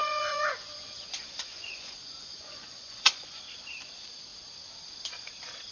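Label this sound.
rooster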